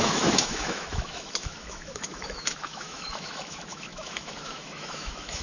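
Water splashing and sloshing at a reedy pond bank, with scattered sharp snaps of twigs and brush. It is loudest in the first second or two, then settles to a lower, steady wash.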